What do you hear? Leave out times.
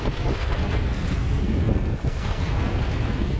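Strong wind buffeting the microphone, steady and loud, over water rushing and splashing along the hull and outrigger floats of a Hobie Tandem Island sailing trimaran making about 6 to 7 mph through choppy waves.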